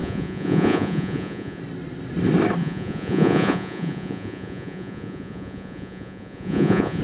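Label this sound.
car engine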